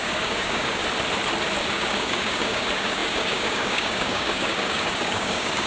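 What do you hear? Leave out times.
Steady hiss of water, the even wash of rain or a running stream.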